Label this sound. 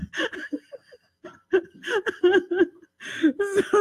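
laughter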